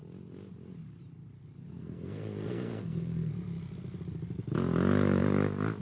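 Motorcycle engine running, with the revs rising around the middle and a sharp, louder rev about four and a half seconds in.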